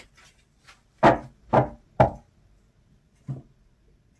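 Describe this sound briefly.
Tarot cards being shuffled by hand, a run of soft card flicks and swishes.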